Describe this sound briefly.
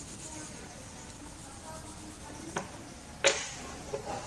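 Crayon rubbing faintly on paper as a picture is coloured in.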